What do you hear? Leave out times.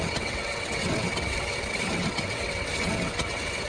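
Screw-shell forming machine for lamp holders running: a steady, fast metallic clatter of cams, gears and thread-rolling parts, with a steady high tone over it.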